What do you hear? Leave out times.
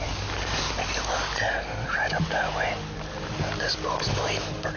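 People talking to each other in low, hushed whispers, in short broken phrases.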